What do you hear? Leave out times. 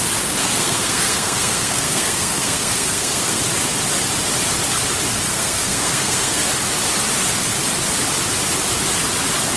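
Fast mountain river rushing through whitewater rapids over boulders, a steady unbroken rush of churning water.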